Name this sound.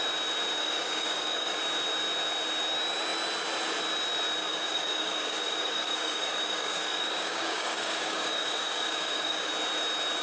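belt sander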